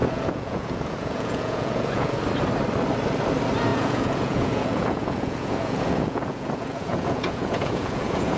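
Small go-kart engines running at racing speed, heard from a moving kart on the track, with a steady engine drone throughout.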